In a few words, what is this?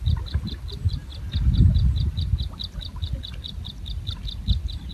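chirping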